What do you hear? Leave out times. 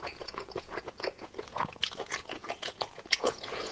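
Eating sounds from a whole cooked octopus: repeated biting and chewing.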